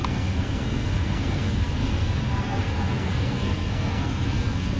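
Steady rush of airflow around a glider's canopy and fuselage, heard from inside the cockpit, with a faint steady high tone underneath.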